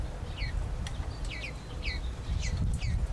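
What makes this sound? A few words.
bird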